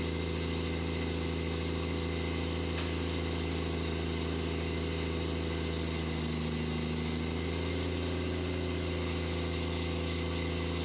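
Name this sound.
truck engine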